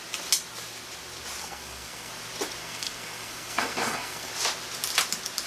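Bible pages being turned and handled: scattered paper rustles and light taps, busier in the second half, over a steady low hum.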